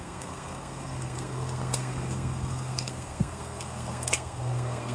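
Food sizzling on a barbecue grill, with scattered pops and ticks, over a steady low hum.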